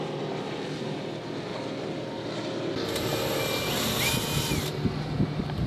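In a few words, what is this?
cordless drill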